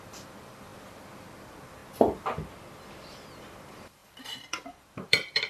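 A cheesecake on its metal pan base is set down on a ceramic plate with two clunks about two seconds in. This is followed by a run of short metallic clinks and scrapes as a metal cake server is worked against the plate and base.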